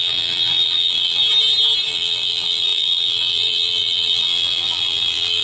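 A continuous shrill, high-pitched tone sounding without a break, with a lower steady tone coming and going beneath it.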